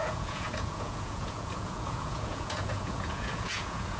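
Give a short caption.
Scattered small clicks and knocks from handling objects, irregular.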